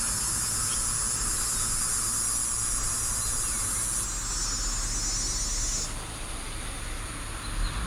文德路一段, Xinpu Township - birds call and Traffic sound
birds call, Traffic sound, Insects, Cicadas